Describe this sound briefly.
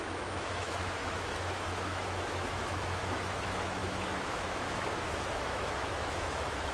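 Shallow, fast stream water running over rocks in a riffle: a steady rushing hiss.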